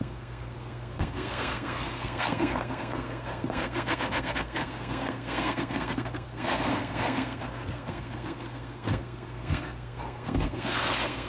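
Hands rubbing and pressing on a large latex balloon under a shirt: squeaky rubs on the latex and fabric rustling, broken by a few sharp taps, the loudest about eight and a half seconds in.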